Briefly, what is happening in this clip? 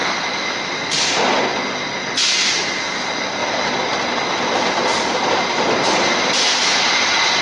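Brewery bottle crate-packing machine running: a steady mechanical drone with a high whine and glass bottles clinking.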